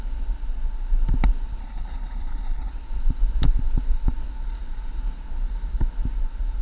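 Low wind rumble on a moving camera's microphone with a faint steady hum. Sharp knocks come through it: a close pair about one and a half seconds in, a quick cluster between three and a half and four and a half seconds, and two more near the end.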